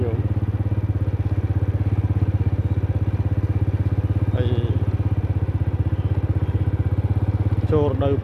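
Motorcycle engine running steadily with a fast, even beat while riding along a dirt track.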